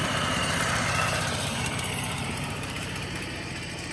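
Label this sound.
tractor engine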